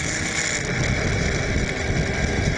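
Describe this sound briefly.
Suzuki GSF600 Bandit's inline-four engine heard through heavy wind noise on the microphone while riding.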